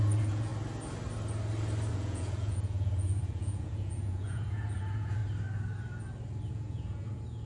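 A steady low hum runs throughout, with faint short bird calls coming in from about halfway.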